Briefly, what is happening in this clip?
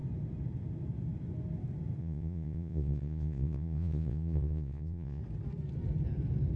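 Jet airliner cabin noise beside the wing engine during landing: a steady deep rumble of engines and airflow.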